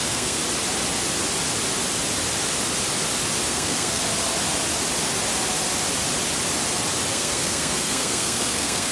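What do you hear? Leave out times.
Tall waterfall pouring close by: a steady, loud, hissing rush of falling water and spray.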